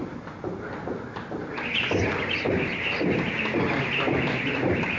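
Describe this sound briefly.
Speed jump rope during double-unders: the rope whirs with a steady hiss and taps rhythmically as rope and feet hit the rubber gym floor.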